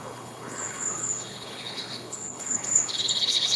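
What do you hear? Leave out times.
Eurasian blue tit singing: about six short phrases, each a few high, thin falling notes, several of them ending in a lower rapid trill.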